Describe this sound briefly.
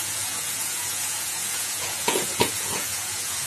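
Chopped mustard greens sizzling in a non-stick kadhai over a gas flame, with a steady hiss as the leaves give off their water. A wooden spatula stirs them, scraping and knocking against the pan now and then.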